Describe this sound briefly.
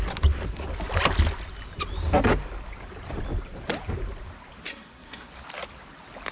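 Kayak paddling.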